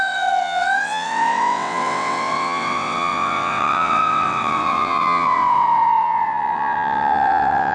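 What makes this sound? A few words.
siren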